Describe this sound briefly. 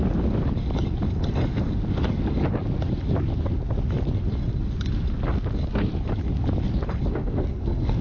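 Wind buffeting the microphone of a camera on a mountain bike riding fast downhill on a dirt road, a loud steady rush, with scattered clicks and rattles from the tyres and bike over the rough ground.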